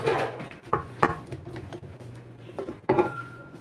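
Spatula scraping buttercream off a stand mixer's paddle and knocking against the stainless steel mixing bowl, with a few sharp clinks. A little after three seconds a louder metal clank as the bowl comes off the mixer, ringing briefly.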